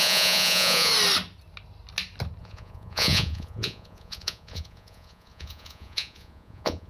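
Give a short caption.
Makita cordless drill driving a bolt down through rubber isolation pads into a wooden stud-frame plate.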